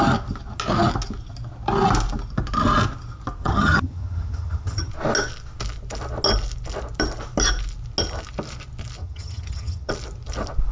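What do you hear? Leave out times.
A hand-held can opener cranked around a tuna tin.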